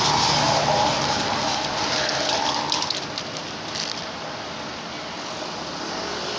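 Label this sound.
traffic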